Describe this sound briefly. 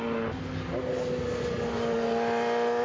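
Superstock 1000-class superbike racing at full throttle up a hill-climb course, its engine screaming high and climbing in revs, with sudden drops at upshifts.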